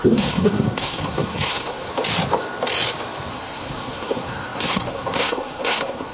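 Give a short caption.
Socket ratchet wrench clicking as a nut on a lawn mower's drive-wheel assembly is turned.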